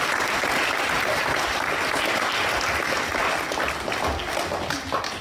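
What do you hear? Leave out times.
Audience of schoolchildren applauding.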